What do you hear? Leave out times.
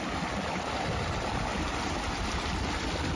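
Shallow river rushing over stones in a riffle, a steady water noise, with wind buffeting the microphone in low gusts.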